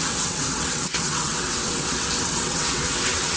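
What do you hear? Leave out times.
Bathtub faucet running full, water pouring steadily into a filling tub.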